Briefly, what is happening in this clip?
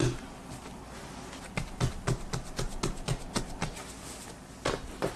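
A hand pressing and patting a ball of bread dough on a floured wooden board to knock the air out.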